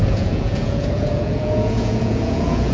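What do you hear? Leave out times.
Scania K230UB single-deck bus heard from inside the cabin while riding: its rear-mounted diesel engine running with a low hum and a whine that rises and falls in pitch as the bus speeds up and slows, with a few short rattles.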